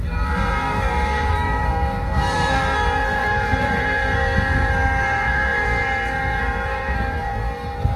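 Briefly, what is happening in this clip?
Locomotive air horn sounding a several-note chord in three blasts.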